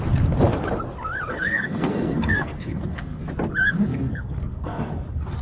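Gaff mainsail of a small wooden sailboat being hoisted by hand: the sailcloth rustles and flaps as it goes up, with a few short high squeaks about one and a half, two and a half and three and a half seconds in.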